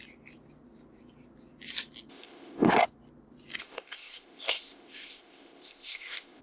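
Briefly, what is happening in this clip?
Disposable exam gloves being pulled onto the hands: scattered rustling and crinkling of the thin glove material.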